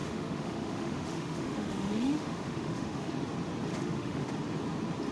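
Steady low rumble of a kitchen range-hood exhaust fan running over the stove, with a few faint light knocks from a wooden spatula stirring tofu in the pan.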